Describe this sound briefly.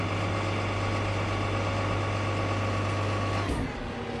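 Garbage truck engine idling steadily, with scattered clunks and rattles.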